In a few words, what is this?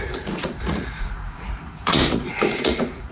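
hose clamp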